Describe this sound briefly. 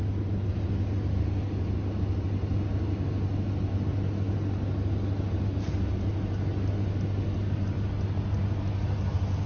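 Steady cabin drone of a light high-wing airplane's piston engine and propeller in cruise flight: a loud, constant low hum that holds the same pitch throughout.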